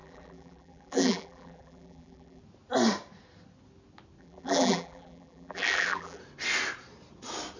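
A man's forceful grunting exhales on each rep of dumbbell Romanian deadlifts taken to failure: four loud falling-pitched grunts about one and a half to two seconds apart, then three quicker, breathy huffs in the last few seconds.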